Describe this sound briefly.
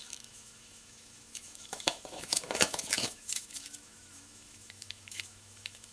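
Cardboard being cut and torn by hand.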